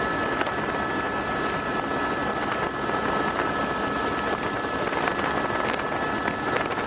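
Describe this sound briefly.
Helicopter in flight, heard from on board: a steady rush of rotor and engine noise with a few constant high whining tones.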